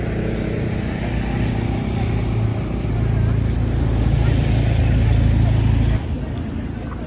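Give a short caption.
Street ambience of traffic and people's voices.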